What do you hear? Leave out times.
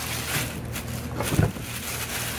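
Clear plastic bag crinkling and rustling as a cast-iron bench vise is unwrapped, with a few sharp knocks of the heavy vise being handled and set down on the wooden workbench.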